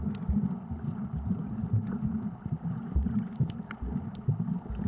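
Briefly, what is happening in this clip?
Muffled underwater noise: a dense low rumble of moving water, with frequent small clicks and crackles throughout.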